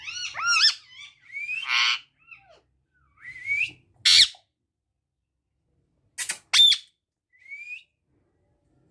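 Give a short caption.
Pair of Indian ringneck parakeets calling: a string of short squawks and whistled calls, many of them dipping in pitch and rising again, broken by short pauses.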